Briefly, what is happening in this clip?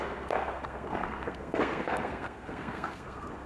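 Fireworks and firecrackers going off, an irregular string of sharp bangs and pops, some much louder than others.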